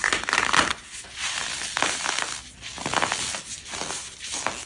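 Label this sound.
chalk crushing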